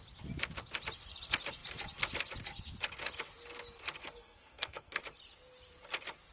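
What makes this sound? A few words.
typewriter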